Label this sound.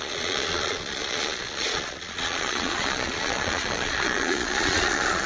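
snowboard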